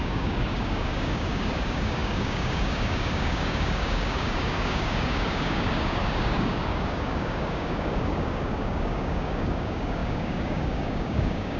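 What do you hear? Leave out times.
Fast mountain-river water rushing through a concrete channel and tumbling over low stepped weirs as whitewater.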